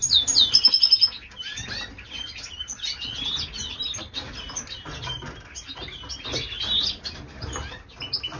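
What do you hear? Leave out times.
Caged canaries chirping and calling, with quick trills, wing flutters and frequent sharp taps and clicks.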